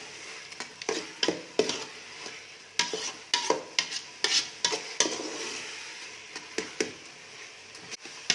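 A metal spoon stirring and scraping thick pumpkin halwa in a metal pot as it fries in ghee, with irregular scrapes and knocks against the pot over a steady sizzle.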